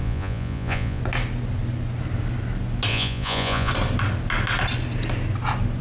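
Light clicks and clinks of small tools and phone parts being handled on a workbench. A couple of single taps come first, then a quick cluster of them in the middle, over a steady low hum.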